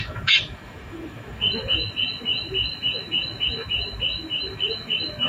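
A bird calling: two sharp chirps about half a second and half a second in, then a high two-note call repeated steadily about three times a second.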